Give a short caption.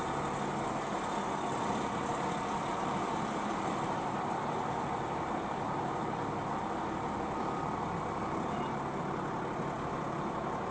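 Fire truck's diesel engine running steadily as the truck drives slowly, heard from on board.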